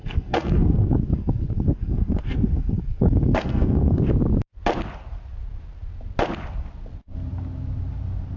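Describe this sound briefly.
A series of rifle shots, about ten sharp cracks spread out with uneven gaps.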